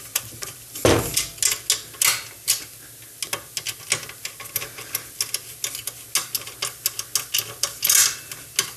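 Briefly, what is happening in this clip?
A string of light irregular metal clicks as a handled hex key tightens 10-32 bolts on an aluminium battery mount bracket.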